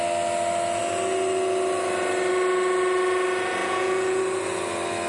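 High-speed CNC wood turning lathe cutting a spinning wood rolling-pin blank on its first pass: a loud, steady machine whine of several pitches at once, swelling slightly in the middle.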